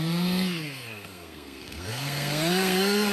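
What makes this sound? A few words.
chainsaw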